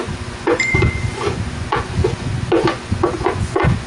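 Wooden spatula knocking and scraping against a glass blender jar while thick squash purée is scraped out, about a dozen irregular clacks.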